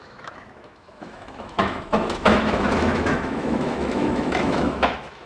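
A steel pallet stand loaded with an IBC tank is wheeled on an electric pallet truck across the tail lift into the truck's load box. Metal rattles and rumbles with many knocks, starting about two seconds in and stopping shortly before the end.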